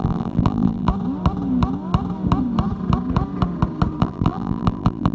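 Several motorcycle engines held at high revs and bouncing off the rev limiter, the pitch sweeping up and down over and over. Sharp exhaust pops and bangs punctuate the engine noise, coming faster and thicker in the last two seconds as flames shoot out of an exhaust.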